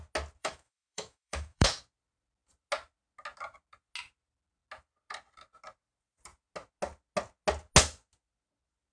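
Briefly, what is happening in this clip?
Irregular sharp clicks and knocks of a flat screwdriver being driven into the seam of a Planar PL2210MW monitor's plastic case to prise its snap-clipped back cover apart.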